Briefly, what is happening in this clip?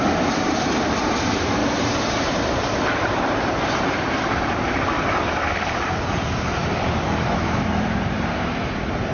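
Jet airliner engines, a steady rushing noise as planes come in to land.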